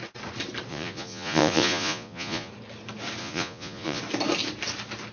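Irregular rustling and crinkling of packaging being handled, in a string of short crackles.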